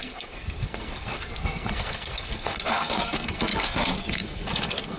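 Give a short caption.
Mountain bike riding over a dirt trail.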